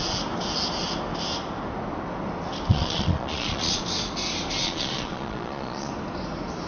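Insects chirping in quick, even trains of high-pitched pulses, with two dull booms of distant fireworks about two and a half seconds in.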